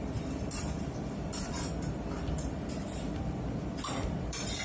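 Metal kitchen tongs clinking against a wire baking rack and a plate as chicken wings are lifted and set down: scattered light clinks, with two louder ones about four seconds in.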